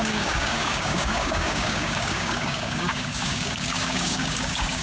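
River water splashing and sloshing as elephants wade and roll in the shallows.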